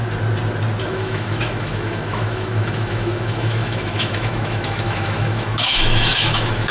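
A plastic spatula scraping and knocking against a non-stick pot as chicken pieces are stirred, loudest about six seconds in, after a few light taps, over a steady low hum.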